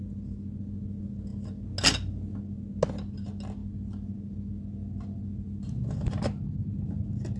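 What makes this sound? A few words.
hand tools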